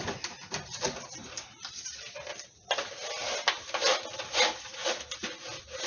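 A fish tape being pulled out and wound back into its plastic reel: the tape scrapes and rattles in a run of uneven strokes, broken by a short pause just before the halfway point.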